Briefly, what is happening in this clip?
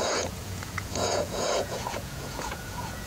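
Billet aluminium flywheel on a Predator 212cc engine being turned by hand with the ignition coil removed.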